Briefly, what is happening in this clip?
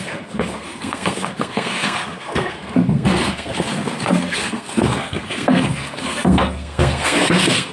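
Cardboard carton and its plastic wrapping being handled and pulled apart, with irregular rustling, scraping and knocks as the packaging is opened.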